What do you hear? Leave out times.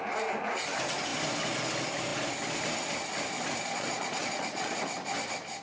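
Ford Model T's four-cylinder flathead engine running just after starting from cold on the battery, with a new exhaust manifold fitted but not yet tightened down.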